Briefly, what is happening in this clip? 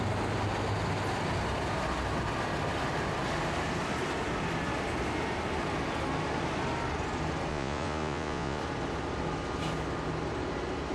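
Diesel engine of a loaded Mercedes-Benz dump truck running steadily as it drives.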